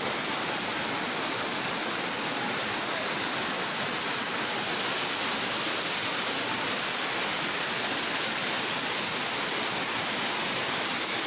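Steady rush of water from a small waterfall and the shallow, rocky stream below it.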